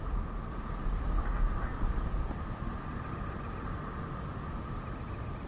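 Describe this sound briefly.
Steady high-pitched insect chirring.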